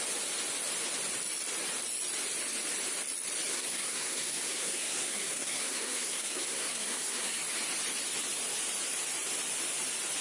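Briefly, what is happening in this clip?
Steady rush of flowing river water.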